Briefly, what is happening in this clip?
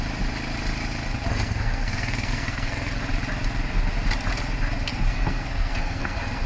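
ATV engine running steadily at low speed on a rough dirt trail, with a few light knocks and rattles from the machine over bumps.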